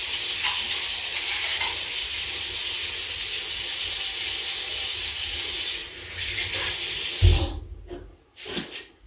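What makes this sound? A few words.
water tap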